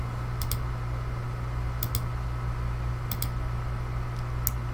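Computer mouse and keyboard clicks: short sharp clicks, mostly in close pairs, coming every second or so, over a steady low hum.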